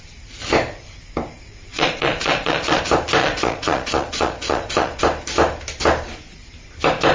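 Chef's knife slicing an onion on a wooden cutting board: two separate cuts, then a quick run of about five knife strokes a second against the board, a short pause, and a second quick run near the end.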